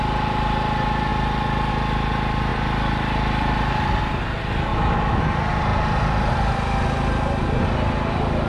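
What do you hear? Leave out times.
An engine running steadily at idle: a low, even drone with a steady mid-pitched whine over it.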